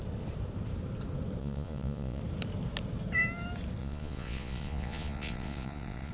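Silver tabby cat giving one short, slightly rising meow about halfway through, over steady low background noise.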